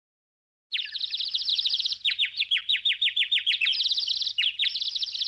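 Birds chirping, starting about a second in: fast, high trills of many quick notes, with a stretch of slower, separate downward-sliding chirps in the middle.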